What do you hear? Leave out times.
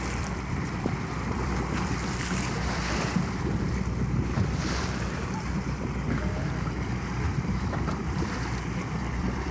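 A boat running under way: a steady low engine drone over rushing water.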